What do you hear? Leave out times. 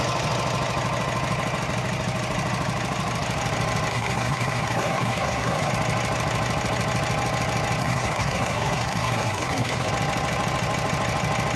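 Norman T300 stationary engine running steadily.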